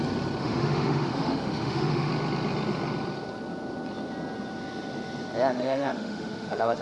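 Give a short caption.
Refrigerated box truck manoeuvring, its diesel engine running.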